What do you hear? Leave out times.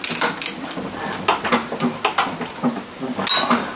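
Scattered metal clinks and taps of small engine parts and tools being picked up and handled.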